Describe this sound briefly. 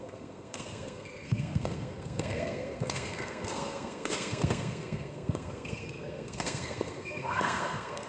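Badminton rackets striking the shuttlecock during a rally.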